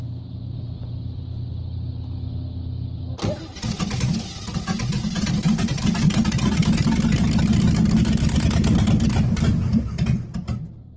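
Chevrolet 305 small-block V8 in a Jeep M38A1, running on its first start after sitting unused for a couple of years. It idles steadily at first. About three seconds in it revs up hard and runs loud and rough for around six seconds, then drops back toward idle near the end.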